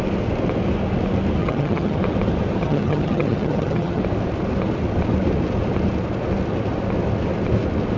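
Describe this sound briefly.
Steady cabin noise of a car driving on a wet highway in the rain: tyres hissing on the wet road over a constant low drone of engine and road noise, heard from inside the car.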